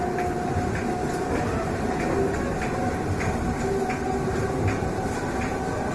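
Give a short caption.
EP2D electric multiple unit running between stations: a steady rumble of wheels on the rails, with frequent light clicks and a faint steady hum.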